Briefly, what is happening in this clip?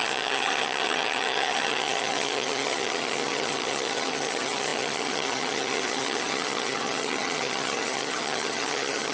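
Horizontal boring mill running steadily, giving a whirring machine noise.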